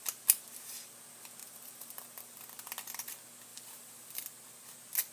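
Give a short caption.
Scissors cutting through several layers of folded origami paper at once: a run of faint snips and paper rustles.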